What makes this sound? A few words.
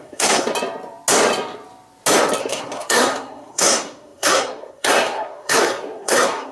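hammer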